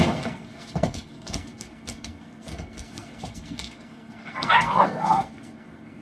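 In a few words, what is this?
dog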